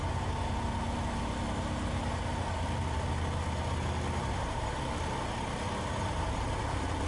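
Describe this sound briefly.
2022 Mack Anthem semi tractor's diesel engine running near idle as the truck creeps forward, a steady low rumble.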